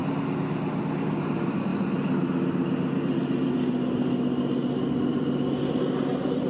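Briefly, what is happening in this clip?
NSW TrainLink XPT diesel passenger train rolling along the platform, its stainless-steel carriages rumbling and clattering on the rails.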